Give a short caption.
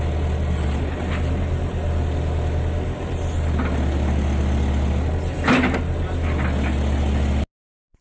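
Hydraulic excavator's diesel engine running steadily close by.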